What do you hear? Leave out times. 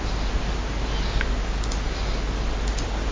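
A few faint computer mouse clicks and keyboard key taps, some in quick pairs, over a steady low hum and hiss.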